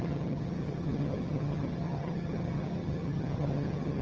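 A steady low machine hum that does not change, of the kind a building's air-conditioning or ventilation unit makes.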